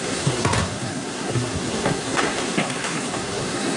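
Steady, fairly loud hiss of room noise with a few scattered faint clicks. The hiss starts abruptly as the audio feed changes.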